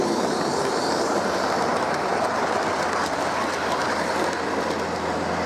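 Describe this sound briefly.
Large-scale model diesel locomotives running on their track: a steady motor and wheel noise as they roll over the rails.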